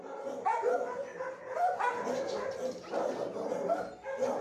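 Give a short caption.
Shelter dogs barking and yipping without pause in a tiled kennel block, with a steady hum underneath.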